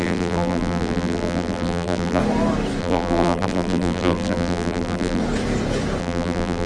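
Airport shuttle bus's engine running with a steady low hum heard inside the passenger cabin, under murmured conversation.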